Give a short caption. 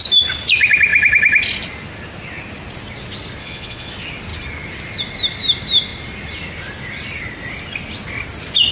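Birds chirping and calling, with bursts of fast, rapid-note trills now and then over a faint steady high tone.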